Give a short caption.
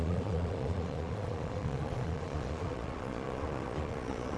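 Renfe electric train running past a station platform: a steady rumble with a held hum that slowly eases off.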